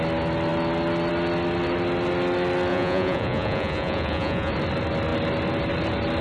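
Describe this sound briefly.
Single-cylinder engine of a Bajaj Pulsar NS200 under full-throttle acceleration.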